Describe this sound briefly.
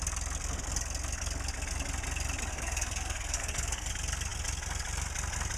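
Old farm tractor engine running steadily with a fast, even low putter, heard close up.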